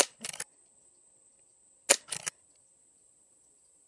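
Two shots from a Brocock Sniper XR Sahara PCP air rifle, about two seconds apart. Each is a sharp crack followed a split second later by a short patter of fainter clicks.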